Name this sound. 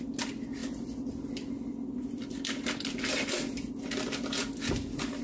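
food wrapper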